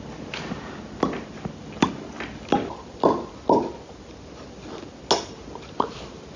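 Lips smacking in a quick series of about seven sharp, wet pops, the later ones more spaced out.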